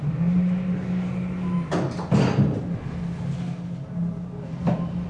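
ThyssenKrupp traction elevator car heard from inside. A couple of clicks as a car-panel button is pressed, the doors sliding shut and closing with a thud about two and a half seconds in, and a click a couple of seconds later as the car starts upward, over a steady low hum.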